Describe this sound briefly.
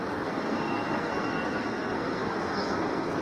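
Steady din of heavy construction machinery and vehicle engines, with a faint high beeping tone that comes and goes, like a reversing alarm.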